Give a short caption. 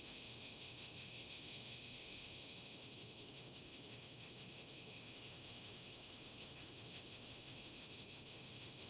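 Cicada calling: a continuous, high-pitched, fast-pulsing buzz.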